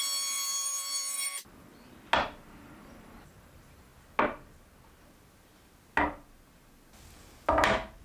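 Makita cordless electric hand planer running with a steady high whine that stops abruptly about one and a half seconds in. Then a steel straightedge is set down on the flat wooden board four times, each a sharp knock about two seconds apart, the last one a little longer.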